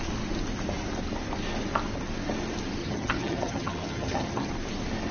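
Coconut-milk fish curry simmering on a low flame in an earthenware pot: a faint steady hiss with scattered small bubbling pops as the sauce thickens.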